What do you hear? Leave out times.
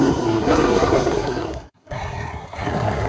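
Tigers roaring, a string of loud deep calls from separate takes, each breaking off suddenly into the next.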